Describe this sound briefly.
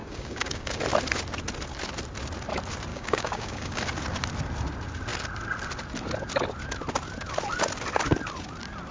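Scattered rustling, scraping and knocking as insulation board offcuts and a foil-covered wheel arch box are handled against a van's bare metal wall, with a few louder bumps spread through.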